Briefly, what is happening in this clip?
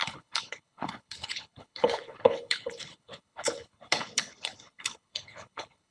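Close-miked open-mouth chewing of rice and fish curry.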